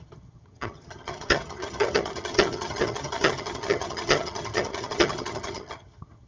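Sewing machine stitching the front pocket onto denim jeans. It starts about half a second in, runs fast and steady with a regular clack about twice a second, and stops about five and a half seconds in.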